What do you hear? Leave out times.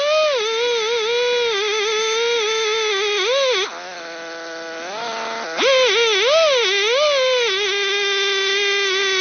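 Stihl two-stroke chainsaw running at high revs while milling a log lengthwise on an Alaskan mill, its pitch wavering under the load of the cut.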